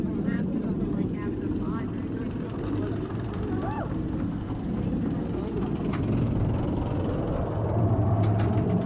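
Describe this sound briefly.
Montu inverted roller coaster train climbing its chain lift hill.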